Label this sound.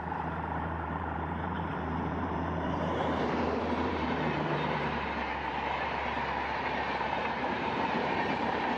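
passing train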